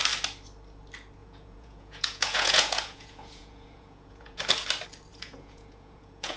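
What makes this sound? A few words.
paper bag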